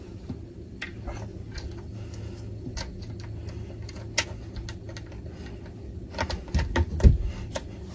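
Plastic hinge covers of a Dometic 310 toilet seat being snapped into place by hand: scattered light clicks and taps, with a few louder knocks about seven seconds in. A steady low hum runs underneath.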